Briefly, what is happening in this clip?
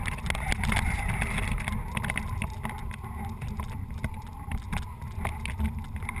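Tamiya Bullhead RC monster truck driving through tall grass, heard onboard: a steady electric-motor and gearbox drone with grass brushing the body and frequent knocks over bumps, running on nearly flat batteries.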